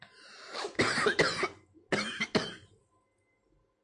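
A man coughing into his hand: a breath drawn in, then four coughs in two quick pairs about a second apart.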